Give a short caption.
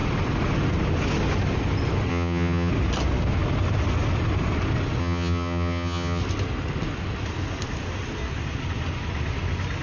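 Steady rumble of street traffic.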